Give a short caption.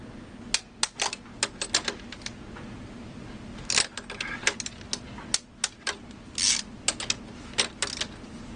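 Wrench working the high-pressure injection line nuts on an MAN V12 diesel's injection pump: irregular sharp metallic clicks and short clattering runs of tool on fittings, over a low steady hum.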